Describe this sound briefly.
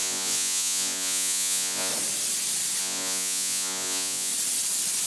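Spray polyurethane foam gun spraying foam insulation: a steady, loud high hiss of the foam jet, flickering with many short spurts.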